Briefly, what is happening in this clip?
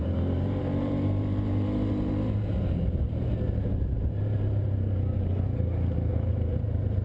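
Yamaha Rhino side-by-side's engine running while driving along a rough dirt trail, its pitch rising and falling as it speeds up and eases off, with a couple of sharp knocks from the ride.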